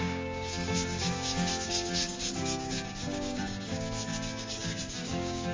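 Toothbrush scrubbing the cast-iron body of a Stanley Bedrock hand plane in quick, repeated bristly strokes as the plane is cleaned.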